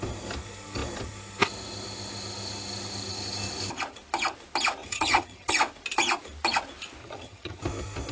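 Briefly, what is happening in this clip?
Milling machine spindle running while a cutter works a brass block: a steady machining noise.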